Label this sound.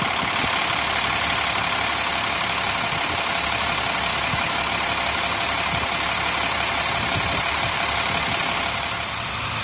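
diesel engine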